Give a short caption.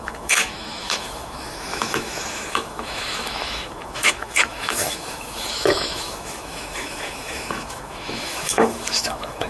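Irregular sharp clicks and knocks of a cordless drill and a wooden disc being handled on a wooden workbench.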